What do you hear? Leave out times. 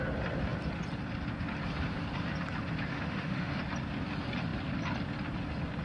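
Fendt tractor's engine running steadily under load as it pulls a plough through the soil, a low rumble, with a few short bird calls over it.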